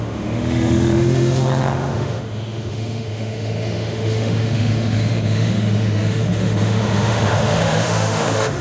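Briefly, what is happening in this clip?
Racing lawn mower engines running hard around a dirt track, their pitch rising and falling as the mowers pass.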